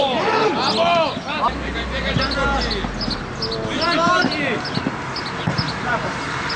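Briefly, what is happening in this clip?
Football players and coaches shouting across an open pitch during play, with sharp thuds of the ball being kicked.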